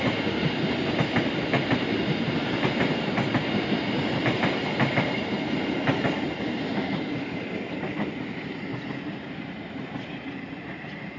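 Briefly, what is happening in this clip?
Diesel locomotive hauling a freight train passes close by.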